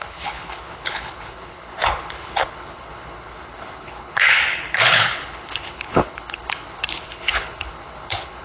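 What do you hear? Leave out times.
Slime being pressed and squished by hand, giving irregular sticky squelches and small clicking pops.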